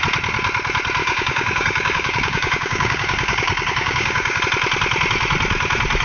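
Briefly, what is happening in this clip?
Small engine of a walk-behind power weeder running steadily while it works the soil between crop rows.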